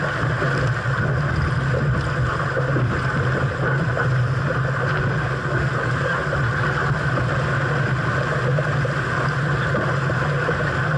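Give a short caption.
Steady rush of wind buffeting the microphone and water along the hull of a 470 sailing dinghy under way in a fresh breeze, with no break or sudden sound.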